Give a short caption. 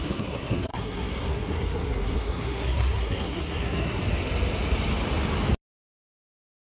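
Street traffic: a steady, noisy rumble of passing cars and road noise.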